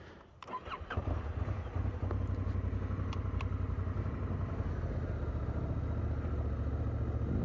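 Honda Africa Twin's parallel-twin engine starting about half a second in, then running steadily at idle.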